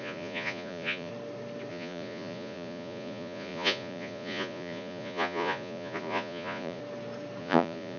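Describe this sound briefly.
Raw whole chicken being handled and pulled at by hand on a wooden cutting board: scattered short wet squishes and knocks.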